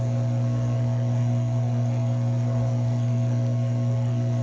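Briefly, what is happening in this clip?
Hot air rework station's blower running with a steady hum as its nozzle blows onto a laptop logic board to reflow solder.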